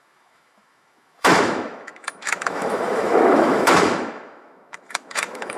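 Two shots from a hunting gun, about two and a half seconds apart, each sharp crack trailing off in an echo, fired at a charging wild boar. Short clicks and rustling of brush between and after the shots.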